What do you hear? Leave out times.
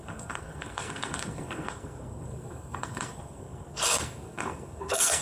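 Light clicks and handling of a composite shim.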